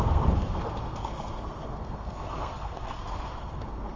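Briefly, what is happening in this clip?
Wind buffeting the microphone over choppy water slapping against the hull of a small fishing craft.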